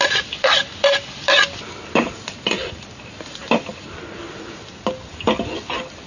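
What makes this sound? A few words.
frying onion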